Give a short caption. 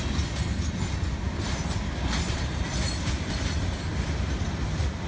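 Freight train of open-top hopper cars rolling past close by: a steady heavy rumble of wheels on rail with the clickety-clack of wheels over rail joints.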